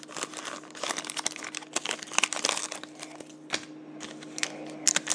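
Foil trading card pack wrapper crinkling as it is torn open and the cards are slid out, in quick irregular crackles that get louder near the end, over a faint steady hum.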